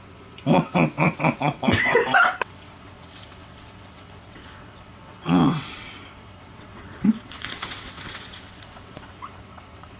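A person laughing: a quick run of about six short giggles about half a second in, ending in a louder burst, then a brief further laugh sound a few seconds later.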